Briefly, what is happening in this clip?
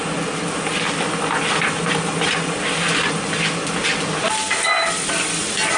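Oil sizzling and crackling in a cast-iron skillet. Chopped red onion is scraped off a plate into it.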